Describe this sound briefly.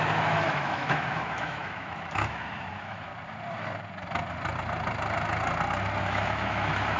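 Ford 6640 tractor's diesel engine working under load as it pushes soil with a front blade, through an open straight exhaust stack.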